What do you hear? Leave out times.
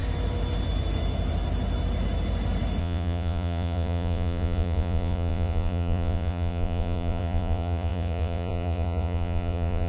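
Indian Railways WDP-4D diesel locomotive's EMD 16-cylinder two-stroke engine running with a steady, loud low throb.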